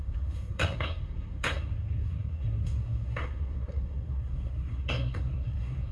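A handful of sharp metallic clinks, some in quick pairs, as a crankshaft is handled and wiped down in a bare engine block. A steady low hum runs underneath.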